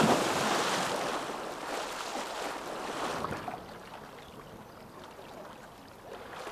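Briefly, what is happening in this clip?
Two people jumping into a lake.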